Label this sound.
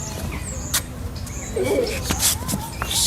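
bird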